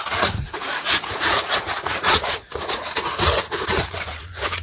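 Spyderco PM2 folding knife slitting open a shipping package: a run of irregular scraping, rasping cuts that stops near the end.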